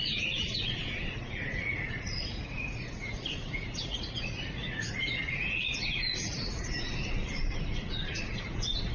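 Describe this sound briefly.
Sfenj dough rings deep-frying in hot oil: a faint, continuous sizzle made of many small irregular crackles.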